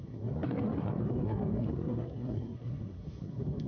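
Wind buffeting the camera's microphone: a gusty low rumble that swells about half a second in and stops abruptly at the end.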